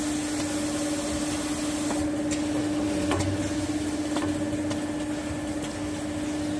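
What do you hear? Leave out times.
Automatic maxi roll band saw cutting machine running: a steady motor hum.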